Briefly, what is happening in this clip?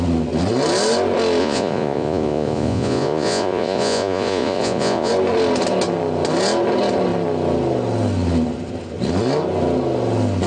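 Exhaust of a Seat Toledo's 2.3-litre 10-valve VR5 engine.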